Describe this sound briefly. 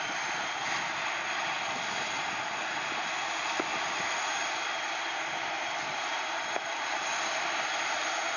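Turboprop engine of an ATR 72-600, a Pratt & Whitney PW127M, spooling up during engine start.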